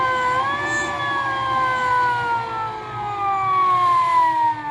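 Three-phase electric hub motor of a 3 kW quad bike conversion, free-spinning on the bench off its controller, giving a loud whine of several stacked tones. The pitch dips briefly about half a second in, recovers, then slides steadily down as the motor winds down.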